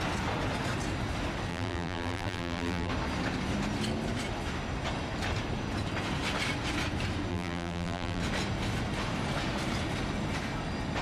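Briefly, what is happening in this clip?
Empty mineral hopper cars of a freight train rolling past close by: a steady, loud clatter of wheels on the rails and rattling cars, with many sharp clicks and knocks.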